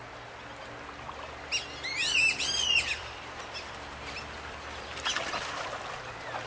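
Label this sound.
bird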